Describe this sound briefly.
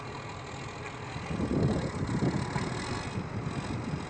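Heavy machine engine running steadily.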